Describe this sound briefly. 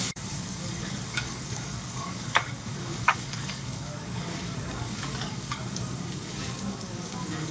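Beef and vegetables sizzling on a teppanyaki steel griddle, with scattered sharp metal clinks of the utensils against the hot plate.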